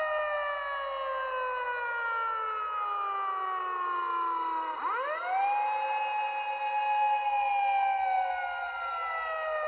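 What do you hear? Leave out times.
A siren wailing in long cycles.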